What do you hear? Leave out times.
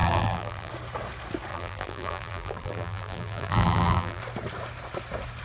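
Horse moving through shallow water, its hooves splashing steadily.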